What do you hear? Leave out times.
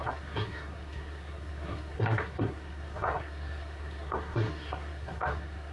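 Gloved hand working damp biscuit crumbs in a glass bowl on a marble counter.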